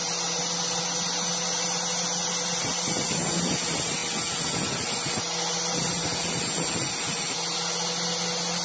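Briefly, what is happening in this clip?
Bench-mounted angle grinder running steadily while its abrasive disc grinds a thin steel knife blank: a constant motor whine under a harsh high grinding hiss.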